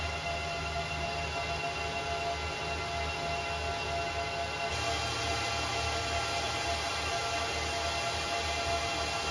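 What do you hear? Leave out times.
Cooling fans of several Bitmain Antminer ASIC mining rigs running together.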